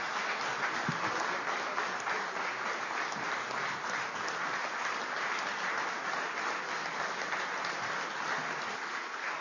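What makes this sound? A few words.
audience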